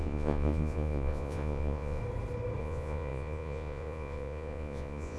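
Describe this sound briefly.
Interior running sound of a Seibu 2000 series field-chopper-controlled electric motor car on the move: continuous wheel and motor noise with a faint steady whine.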